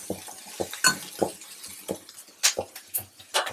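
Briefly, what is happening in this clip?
A spatula scraping and clinking against a wok-style pan (kadai) as sliced onions are stirred and sautéed in oil, in irregular short strokes.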